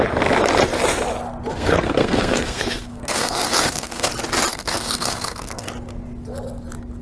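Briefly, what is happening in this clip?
Crunching and crinkling as bulbs are planted by hand: a plastic bag rustles and dry mulch and soil are worked and scraped.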